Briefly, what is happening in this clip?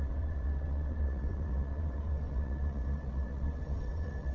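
CSX diesel-electric locomotive passing close by at low speed, its engine running with a deep rumble.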